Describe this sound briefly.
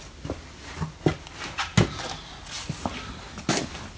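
Irregular knocks and crinkly rustles of items being handled and moved about, with a few sharper clacks.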